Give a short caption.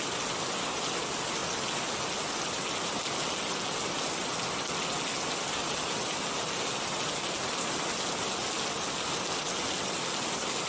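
Steady rain falling.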